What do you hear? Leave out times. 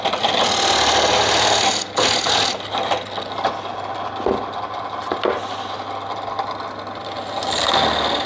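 Bench drill press running, its 32 mm Forstner bit boring through plywood.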